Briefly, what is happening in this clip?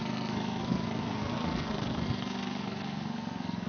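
An engine running steadily.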